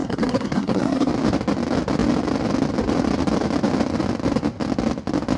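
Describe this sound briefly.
Rapid-fire fireworks barrage, a starmine: many aerial shells bursting in quick succession, their bangs and crackles overlapping into one continuous loud din.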